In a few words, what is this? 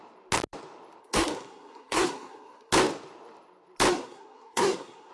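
gunfire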